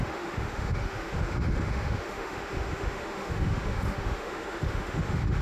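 Gusty low rumble of moving air buffeting a phone microphone over a steady hiss, rising and falling irregularly.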